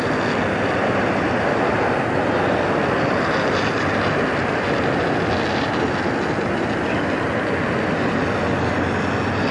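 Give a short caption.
Fire truck engine running steadily under load to drive the pump feeding an aerial ladder's water stream: a constant loud rush.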